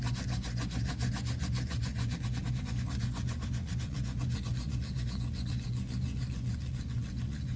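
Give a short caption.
Oil pastel stick rubbing and scratching on paper as colour is laid down and blended, heard faintly over a steady low hum.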